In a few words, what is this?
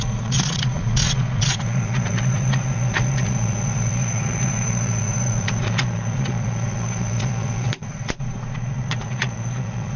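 ratchet wrench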